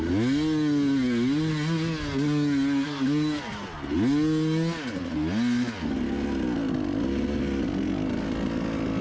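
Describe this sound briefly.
Off-road racing motorcycle engine revving up and down repeatedly as the throttle is worked.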